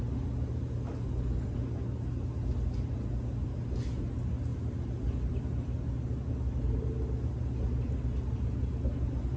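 Steady low rumble of a running motor, unchanging throughout, with a faint click about four seconds in.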